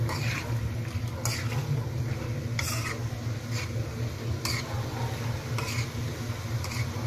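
Spatula stirring chicken pieces in a metal frying pan, with short scraping strokes against the pan about every second or so, over a steady low hum.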